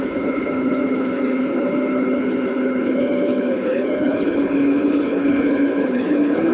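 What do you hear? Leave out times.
Radio-controlled Volvo excavator model running, a steady mechanical whine with a hum beneath it whose pitch wavers as the boom and arm move.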